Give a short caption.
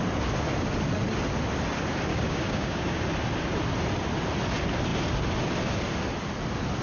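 Ocean surf breaking and washing up a sandy beach in a steady wash, with wind buffeting the microphone.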